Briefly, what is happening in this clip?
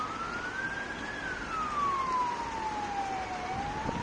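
Emergency vehicle siren in a slow wail.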